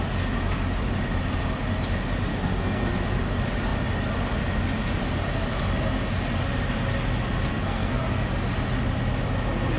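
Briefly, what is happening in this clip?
Steady, loud rumbling background noise with a faint steady high whine.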